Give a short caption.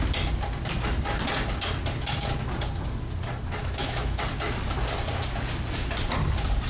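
Light clicks and taps at an irregular pace over a low steady hum, from a person moving about a kitchen and handling things.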